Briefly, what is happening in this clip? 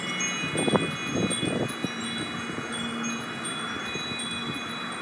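Wind chimes ringing, many overlapping high tones sounding and fading.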